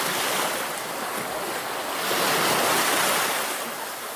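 Ocean surf: waves breaking and washing in as a steady rush of water noise that swells about halfway through.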